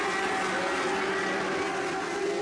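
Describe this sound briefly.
A field of dirt-track modified lite race cars running together at racing speed, several engines overlapping, their pitches rising and falling as the cars go through the turns.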